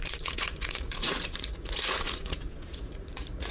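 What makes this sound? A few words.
card pack wrapper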